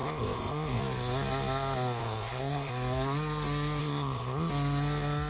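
A petrol chainsaw runs at high revs while cutting branches of a fallen mango tree. It revs up about a third of half a second in, and its pitch sags and recovers several times as it works through the wood, then it cuts off near the end.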